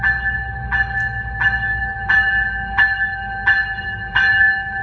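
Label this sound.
locomotive bell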